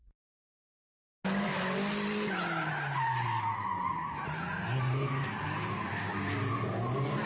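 After about a second and a half of silence, a car engine revs up and down as the car slides around, its tyres squealing in a long continuous skid.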